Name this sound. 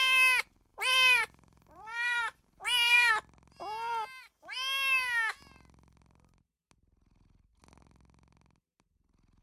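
kitten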